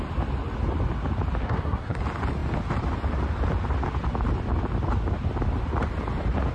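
Wind buffeting a microphone held out of the window of a moving car: a steady, loud rushing noise, heaviest in the deep low end, with rapid flutter.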